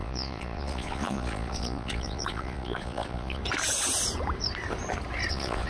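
Light water splashing and sloshing as a hooked carp is drawn into a landing net at the bank, with one louder splash about four seconds in and a few small knocks, over a low rumble of wind on the microphone.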